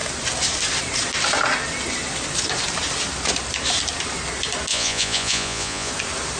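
Buttons on a cordless phone handset clicking as a number is dialled: a string of short, light, irregularly spaced clicks, most of them in the second half.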